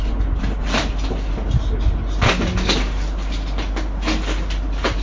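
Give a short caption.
Cardboard and plastic packing rustling and knocking as hands rummage inside a large cardboard shipping box. There are several separate scrapes and bumps.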